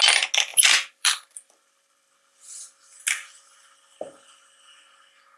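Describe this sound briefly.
Thin protective plastic film crinkling as it is peeled off a small aluminium folding Z camera stand, with light clicks and taps from handling the stand.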